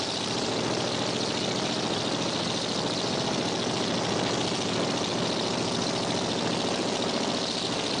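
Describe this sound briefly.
A seven-cylinder Jacobs R-755 air-cooled radial aircraft engine in a 1939 Plymouth PT-81 pickup runs hard and steady during a burnout, with the rear tyres squealing as they spin and smoke.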